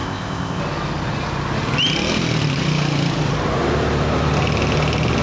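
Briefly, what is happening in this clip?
Motorcycle engine running as the bike rides along a street, with wind and road noise on the microphone and the engine note shifting with the throttle.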